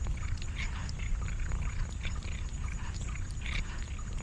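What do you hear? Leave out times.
Domestic cat purring close to the microphone: a steady low rumble, with scattered small crackles and clicks over it.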